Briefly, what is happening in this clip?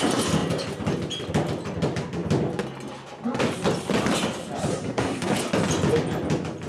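Boxing gloves landing in rapid flurries on a hanging teardrop punching bag: a dense run of thuds and slaps, with voices in the background.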